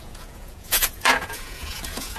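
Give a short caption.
Wooden strips and small parts being handled and set down on a plywood board: scattered light knocks and clicks.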